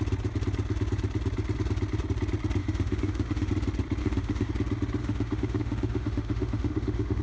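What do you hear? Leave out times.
Husqvarna TE 450's single-cylinder four-stroke engine cold-started on the electric starter.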